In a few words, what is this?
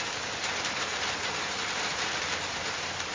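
rain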